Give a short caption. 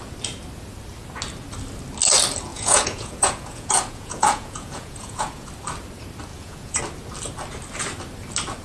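Tortilla chips being bitten and chewed up close.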